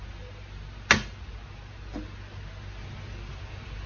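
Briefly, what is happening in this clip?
Handling sounds from a small plastic hand-press citrus juicing cup as orange and lime halves are set on it and pressed.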